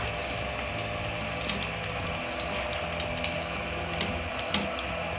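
Breaded chicken cutlets deep-frying in hot oil: a steady sizzle with scattered crackling, and a sharper click near the start and another near the end.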